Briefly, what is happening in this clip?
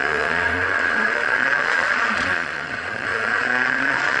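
Nissan 180SX's turbocharged SR20DET four-cylinder running hard under acceleration, heard from inside the cabin, its revs rising and falling.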